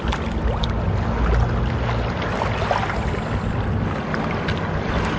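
Shallow lake water lapping and sloshing lightly around hands holding a smallmouth bass under the surface to release it, with a few small splashes.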